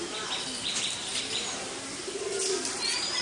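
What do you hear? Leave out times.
Birds calling in the background: several short rising and falling chirps and whistled gliding calls over a low, warbling call.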